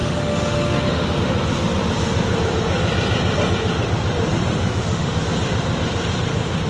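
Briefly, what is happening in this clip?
Norfolk Southern freight train passing close by: the steady drone of diesel locomotive engines over the rumble of cars rolling on the rails.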